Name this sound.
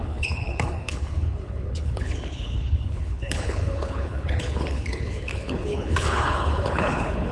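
badminton racket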